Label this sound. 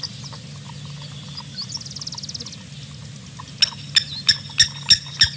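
animal call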